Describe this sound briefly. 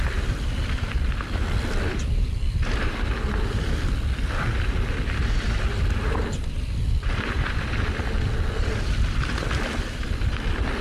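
Mountain bike riding down a rough enduro trail, heard from a GoPro on the rider: heavy wind rumble on the microphone over the rattle of tyres and bike on uneven ground, with a few sharper knocks.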